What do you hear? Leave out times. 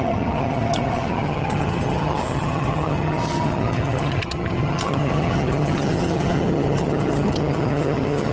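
Toyo Denki hybrid SiC VVVF inverter and traction motors of a Keikyu New 1000 series (1890 subseries) train accelerating, heard from inside the car. Several whining tones climb steadily in pitch over the rumble of wheels on rail, with sharp clicks now and then.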